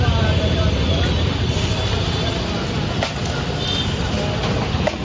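Busy street sound: a steady rumble of road traffic with indistinct voices, and a few sharp clicks in the second half.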